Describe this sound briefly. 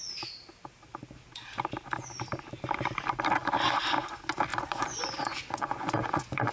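Blue-and-yellow macaw's claws clicking and tapping on a ceramic tile floor as it walks.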